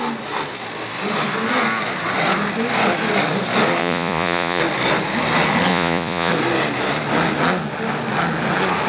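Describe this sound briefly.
Engines of several radio-controlled 3D aerobatic model aeroplanes flying together, their propeller pitch continually rising and falling as the throttles are worked through the manoeuvres, the tones overlapping.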